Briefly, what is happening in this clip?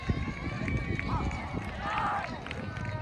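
Wind buffeting the microphone.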